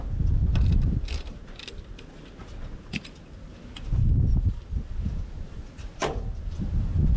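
Scattered metallic clicks and taps of a spanner on the mounting bolts of a Massey Ferguson 65's starter motor as it is bolted back on, the loudest about six seconds in, over bursts of low rumble.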